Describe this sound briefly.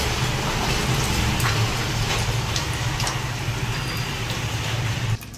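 Hands kneading and crumbling congealed, salted goat blood in a steel bowl.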